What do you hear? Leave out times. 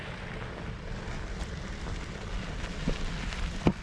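Bicycle riding over rough concrete and dirt road: tyre rumble and wind buffeting the microphone, with scattered clicks and rattles from bumps.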